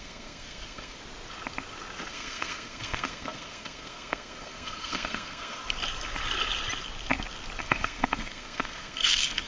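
Water slapping around a plastic sit-on fishing kayak, with many sharp clicks and knocks from fishing gear being handled on deck. It gets louder about five and a half seconds in.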